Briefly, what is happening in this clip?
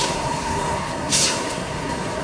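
Steady hum of a truck crane's engine running, with scattered clanks and scrapes of steel scaffolding parts being handled.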